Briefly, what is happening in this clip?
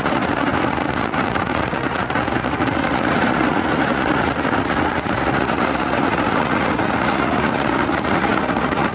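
Fireworks barrage at a display's finale: a continuous, loud din of many overlapping shell bursts and crackles with no let-up.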